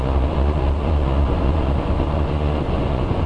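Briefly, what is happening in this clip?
Semi-truck cab interior at highway speed: a steady low drone of engine and road noise, with indistinct voices breaking in several times.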